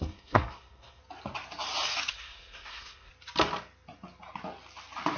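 Plastic wrapping rustling and crinkling as a wrapped warmer piece is handled, with a few sharp knocks of the pieces and box, one right at the start, one just after, and one about halfway.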